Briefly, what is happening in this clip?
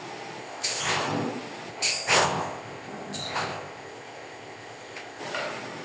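Scattered knocks and clinks of ceramic tile work, a hand tool chipping at broken tile pieces.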